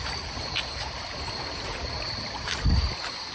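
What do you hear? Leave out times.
Shallow woodland creek running over rocks: a steady wash of water.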